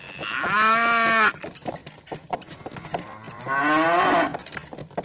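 A cow mooing twice: two drawn-out moos about three seconds apart, the first about half a second in and the second about three and a half seconds in, over a scatter of light clicks.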